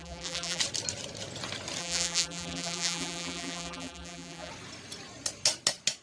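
A quick run of about six sharp metal-on-metal taps, some five a second, near the end: a tool striking a new bearing to seat it in its flanged rear axle housing. Before that, lighter clinks of metal parts being handled over a low steady hum.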